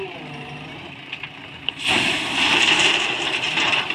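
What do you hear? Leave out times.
JCB backhoe loader's diesel engine running, its pitch shifting as it lifts the loaded front bucket.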